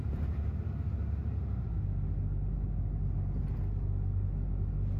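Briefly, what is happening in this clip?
Bus engine heard from on board, idling steadily.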